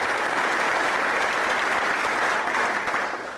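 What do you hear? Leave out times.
Audience applauding, louder than the speech around it.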